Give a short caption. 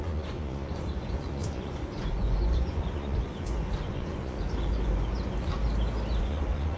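Outdoor background noise.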